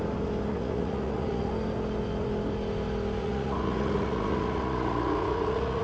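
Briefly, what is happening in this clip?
Royal Enfield Continental GT motorcycle engine running under way, heard from the rider's seat.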